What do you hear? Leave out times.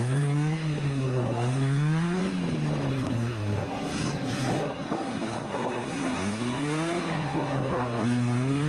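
A small open two-seater trials car's engine revving up and down repeatedly as it struggles for grip on a grassy slope.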